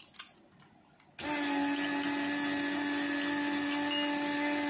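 Weller WR3M station's vacuum pump switching on about one and a half seconds in and running steadily with a hum and air hiss, drawing suction through the DSX 80 desoldering gun, whose filter has just been replaced, to pull molten solder off a circuit board joint. A couple of small clicks come before it starts.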